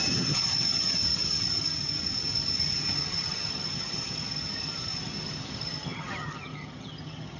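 The electric motor and propeller of a Multiplex FunCub RC plane at full throttle for takeoff. It climbs to a steady high whine that grows fainter as the plane climbs away, and the whine fades out about two-thirds of the way through.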